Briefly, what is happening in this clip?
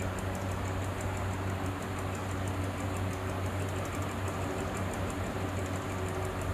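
Steady low hum over an even hiss, with a few soft bumps scattered through.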